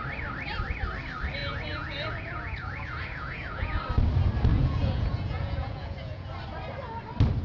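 A car alarm sounding a fast up-and-down wail, about four sweeps a second, which stops about three and a half seconds in. Fireworks shells then burst with sharp bangs, two in quick succession shortly after and one loud one near the end.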